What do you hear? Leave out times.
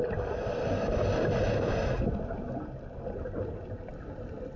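Scuba diver's regulator breathing heard underwater: a hissing inhale through the demand valve alternating with a louder, rumbling rush of exhaled bubbles.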